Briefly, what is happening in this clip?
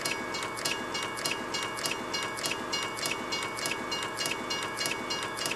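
Railway level-crossing warning bell ringing in rapid, even strikes.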